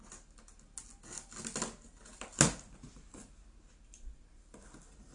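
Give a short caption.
Hands working at a large cardboard box, scratching and tapping at the cardboard and packing tape.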